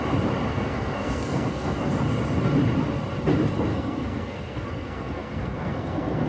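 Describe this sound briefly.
Rail running noise heard inside a passenger train car as it runs beside a JR Freight container train on the next track.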